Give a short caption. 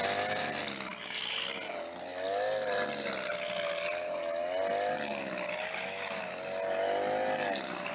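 String trimmer's engine running while cutting grass.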